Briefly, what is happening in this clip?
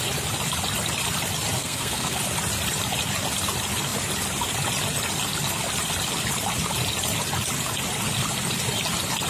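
Steady trickling of flowing stream water, with faint scattered ticks.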